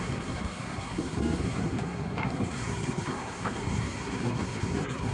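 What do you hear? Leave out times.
Tvex EK-14 wheeled excavator's diesel engine working under load as the bucket digs into clay soil, with a couple of sharp knocks from the bucket and linkage.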